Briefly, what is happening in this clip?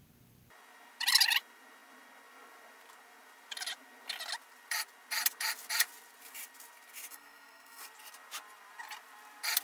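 Scattered light clicks and knocks of hand work: a stir stick scraping and tapping on an epoxy-filled log blank, and the blank being handled at a metal pressure pot.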